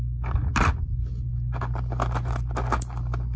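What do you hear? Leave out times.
Clear plastic blister packaging crackling and clicking as a small figure is pried out of its tray.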